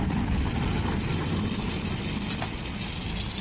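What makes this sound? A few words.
deep frying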